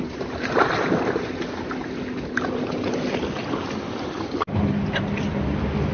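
Water lapping around a canoe on open water, with a few light knocks and splashes. An abrupt cut about three-quarters of the way through switches to a steady low hum with faint ticks.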